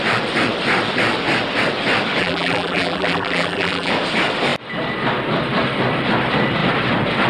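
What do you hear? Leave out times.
Steam locomotive and freight train running.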